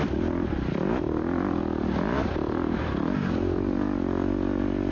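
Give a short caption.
Dirt bike engine running hard, revving up and down over and over, its pitch rising and falling as the throttle is worked.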